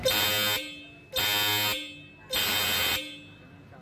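Hella Supertone electric horns sounded in three short blasts of about half a second each, with a brief gap between them.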